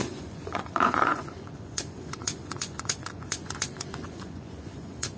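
Small hand-work noises on wiring: a brief scrape, then a run of about ten sharp, separate clicks over two seconds, with one more near the end.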